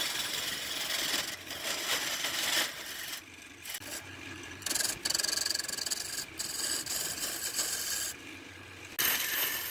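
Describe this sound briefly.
Lathe gouge cutting a spinning bowl blank of colored pencils set in epoxy, a loud, steady scraping hiss of shavings peeling off.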